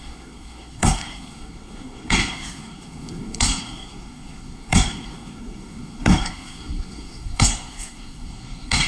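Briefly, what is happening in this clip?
Axe chopping into the trunk of a large standing pine tree, cutting the felling notch.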